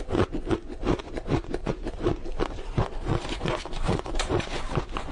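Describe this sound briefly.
Finely crushed ice crunching between the teeth as it is bitten and chewed, a dense run of rapid, irregular crackles.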